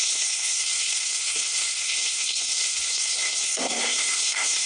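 Oil sizzling steadily in a nonstick frying pan as chopped ginger, green chilli and cumin seeds fry for a tadka. A steel spatula stirs and scrapes the pan, more loudly near the end.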